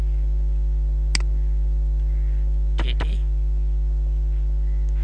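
Steady electrical mains hum with a stack of steady overtones, carried on the recording throughout, and a single sharp click about one and a half seconds in.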